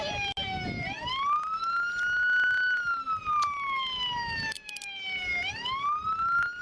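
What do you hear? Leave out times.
Police siren on wail, its pitch rising quickly, holding briefly.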